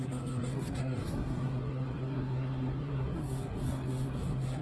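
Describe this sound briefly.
Knife slicing raw turban shell meat on a cutting board, in spells of soft scraping clicks, over a steady low hum.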